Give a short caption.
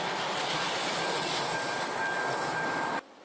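Loaded freight wagons rolling past on a curved track: a steady rumble and rattle of wheels on rail.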